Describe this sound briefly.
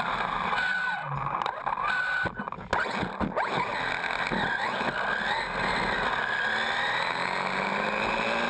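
Onboard sound of a Team Associated RC8.2e brushless electric 1/8-scale buggy racing on dirt. The motor and drivetrain whine rises and falls in pitch with the throttle, over a steady rush of tyre and track noise.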